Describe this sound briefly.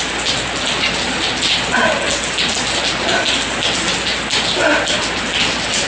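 Steady rain pattering, an even hiss dotted with many small drop ticks.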